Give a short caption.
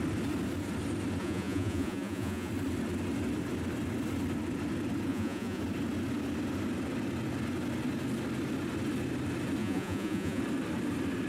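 Diesel locomotive engine running steadily.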